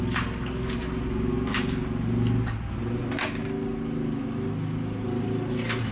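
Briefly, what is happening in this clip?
Knife slicing spring onion on a plastic cutting board: about seven sharp, irregular taps of the blade on the board, over a steady low electrical appliance hum.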